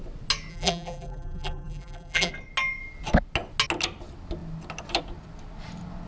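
Irregular metal clicks and clinks of an open-end wrench on an AN hose fitting as it is threaded on and tightened at the power steering rack, one clink ringing briefly about two seconds in.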